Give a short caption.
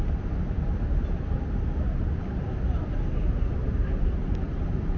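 Steady city street ambience: a low, even hum of distant traffic with faint voices, and no single event standing out.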